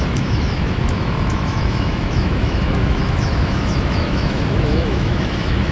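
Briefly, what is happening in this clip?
Outdoor ambience.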